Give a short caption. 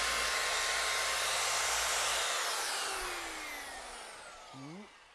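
Corded electric drill spinning a brass wire brush against the edge of a steel flywheel, scrubbing off rust.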